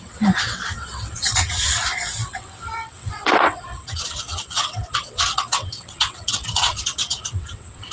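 Scattered small clicks and taps of hands working on the air rifle's bolt and small metal parts, with one louder click about three seconds in and a quicker run of clicks in the second half.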